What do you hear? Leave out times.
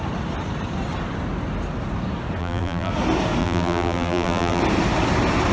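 Busy city street ambience: traffic and the chatter of passing pedestrians.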